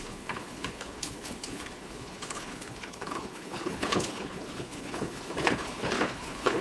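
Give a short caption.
Clear acrylic panels clicking and knocking lightly against each other and the bench as they are handled and fitted together into a box.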